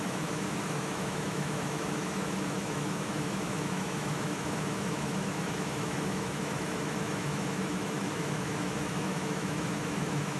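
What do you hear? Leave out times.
Snow Realm SR-15 T tower fan snow gun running while making snow: a steady, unbroken noise with a low hum beneath it.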